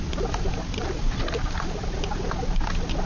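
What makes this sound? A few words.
mouse and keyboard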